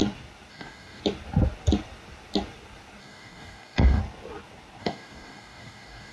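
Scattered clicks of a computer mouse and keyboard keys, about seven in all at irregular spacing, the loudest a heavier click about four seconds in.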